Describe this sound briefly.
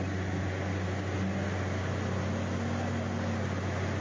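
Truck-mounted borewell drilling rig running at a steady heavy drone, with air, water and rock cuttings blowing out of the bore at the wellhead.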